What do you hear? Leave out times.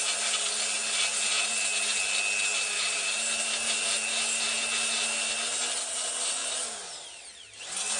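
Electric grinder running steadily against steel hull plating, its motor whining over the hiss of abrasion as the metal is cleaned back for welding.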